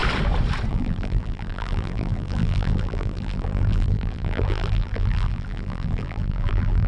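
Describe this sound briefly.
Wind buffeting the microphone, a steady low rumble, over water splashing and swishing along the hull of a moving kayak on choppy saltwater.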